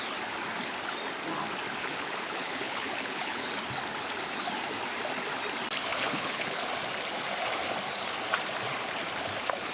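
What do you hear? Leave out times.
Shallow stream running over rocks, with occasional splashes as people wade through the water.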